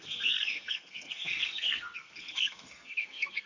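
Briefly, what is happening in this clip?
A flock of young broiler chickens peeping and clucking in a dense, continuous chatter, with small pecking taps on the metal trough feeder as they eat freshly poured feed.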